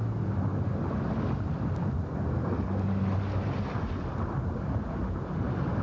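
Loud, steady low rumble and rushing noise of open sea and wind, with a low droning hum that swells and fades.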